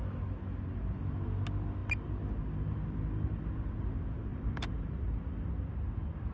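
Steady low rumble with a faint hum underneath, broken by three sharp clicks, two close together about one and a half seconds in and one about four and a half seconds in.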